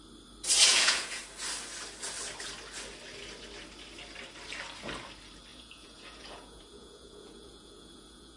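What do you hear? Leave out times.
Milk poured from a plastic jug into a wide stainless-steel pan.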